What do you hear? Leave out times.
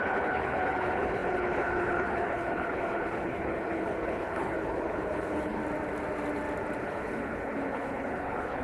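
A steady, loud motor-like drone with a noisy hiss.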